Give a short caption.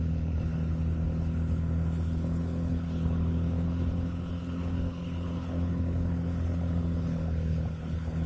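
Tohatsu 3.5 hp outboard motor running steadily under way, pushing a small inflatable boat.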